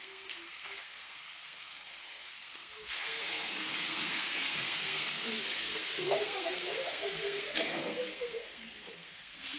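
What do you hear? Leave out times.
Chopped green vegetables frying in a steel pan on a gas stove.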